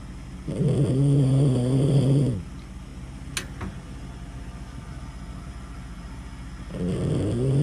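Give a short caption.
Miniature dachshund snoring loudly in its sleep.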